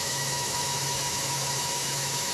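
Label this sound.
server fans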